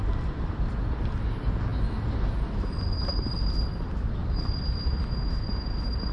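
City traffic rumbling steadily, vehicles going by on the street. A thin high whine sounds twice, once about two and a half seconds in and again soon after for about two seconds.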